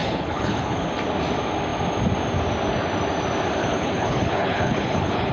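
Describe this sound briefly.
Electric-locomotive-hauled express train running past along the platform line, a steady heavy rumble of wheels on rails.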